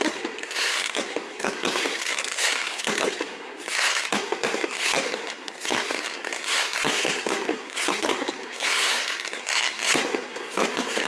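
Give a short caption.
Fireworks display: a dense, rapid run of sharp bangs and crackling that keeps going with only brief lulls.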